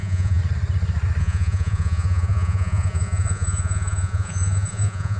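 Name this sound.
motorcycle engine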